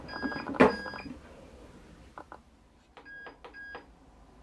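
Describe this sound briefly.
Tefal ActiFry fryer's lid clunking shut.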